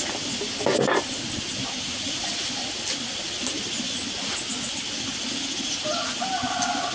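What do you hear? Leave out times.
A few sharp knocks and clatters.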